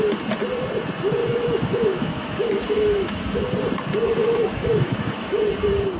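A pigeon cooing over and over in a steady rhythm, about two notes a second, over a steady distant rush of jet noise from the Boeing 777 freighter passing overhead that thins near the end. A few faint high chirps and light clicks come through.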